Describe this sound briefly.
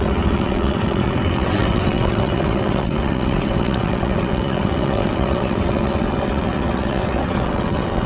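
An engine idling steadily in the background.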